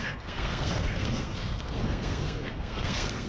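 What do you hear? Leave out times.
Wind rushing over the microphone and skis sliding and scraping on snow during a fast run down a steep chute. The rush is continuous.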